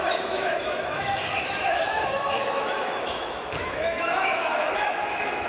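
Handball game sounds in a large, echoing sports hall: the ball knocks against the wooden court a few times amid people's voices calling out.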